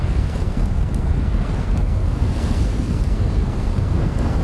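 Mount Etna erupting in a lava fountain: a continuous loud, deep rumbling noise with no breaks, heaviest in the low end.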